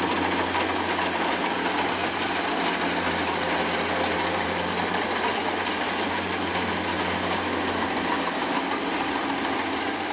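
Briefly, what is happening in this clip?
Kubota combine harvester running steadily.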